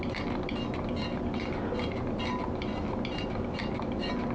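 Olive oil mist sprayer being pumped repeatedly into a glass baking dish, giving a run of faint, irregular clicks.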